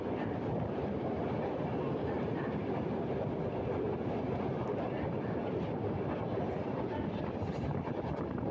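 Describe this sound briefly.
C6 Tunnelbana metro car running on its track, heard from inside: a steady rumble of wheels on rails.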